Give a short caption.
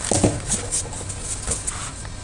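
Fingers stirring dry wheat and rice flour in a steel plate: soft rustling and scraping.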